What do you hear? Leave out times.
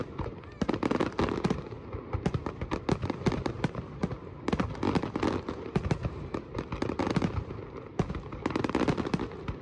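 Fireworks going off: a dense, continuous run of rapid bangs and crackles with no pause.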